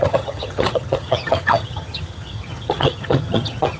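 Young three-month-old Pama chickens clucking faintly while they forage: short, soft clucks come in scattered groups, with a few small clicks between them.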